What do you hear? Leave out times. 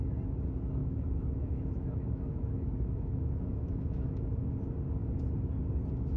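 Steady cabin noise inside a Boeing 737 MAX 9 on its descent, heard from a window seat over the wing: a loud, even low rumble of the CFM LEAP-1B engines and airflow, with a steady hum running through it.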